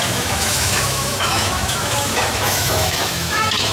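Lobster frying in a steel wok: hot oil and sauce sizzling while a metal ladle scrapes and clinks against the pan, over a steady low hum.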